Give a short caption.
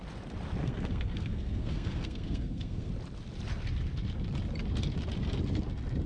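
Wind buffeting the microphone on a sailing yacht's deck, a steady rumble with scattered clicks and rustles over it.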